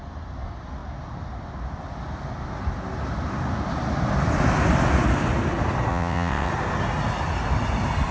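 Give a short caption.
Freight train of container wagons approaching and passing close by over a level crossing.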